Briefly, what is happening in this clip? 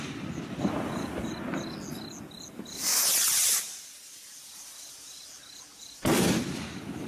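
War Hawk firework rockets fired one after another.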